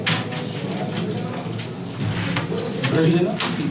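Carrom coins clicking as they are set in the centre of the board, with a sharp click near the end.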